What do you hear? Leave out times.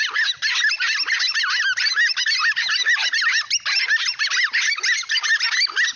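A flock of birds calling, many high honking and chattering calls overlapping without a pause.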